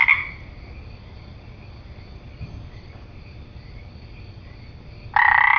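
Frog croaking: a long call of under a second, a quick double note right after it, then a pause of about five seconds and a second long call near the end. A faint steady high-pitched hum sits underneath between the calls.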